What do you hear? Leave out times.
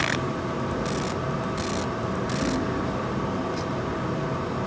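LASERLine FBL-30 laser marker engraving a logo into a metal pen barrel.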